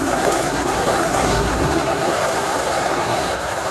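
Small single-cylinder four-stroke mini bike engine running at a steady speed as the bike is ridden, its note thinning out near the end.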